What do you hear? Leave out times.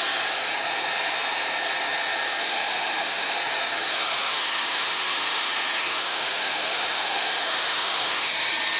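Handheld hot-air blower running steadily, aimed at the plastic wheels of a postwar American Flyer freight car to heat them until the white film on them clears. Its even blowing noise shifts slightly as it is moved.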